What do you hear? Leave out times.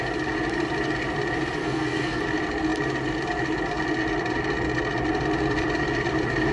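Steady road and wind noise from a camera riding on a bicycle through light street traffic, with a constant hum at an unchanging pitch.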